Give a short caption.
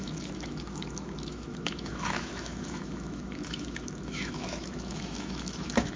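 Spaghetti and thick meat sauce being stirred and folded with a wooden spoon in a skillet.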